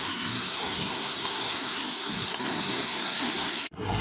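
Waterfall pouring into a plunge pool: a steady, even rushing of falling water. It cuts off abruptly near the end, replaced by a lower rumble.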